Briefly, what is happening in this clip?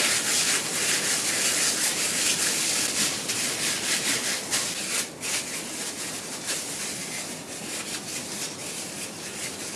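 Thin plastic bag crinkling and rustling as chicken breast is kneaded inside it with salt koji and the bag's mouth is twisted and tied.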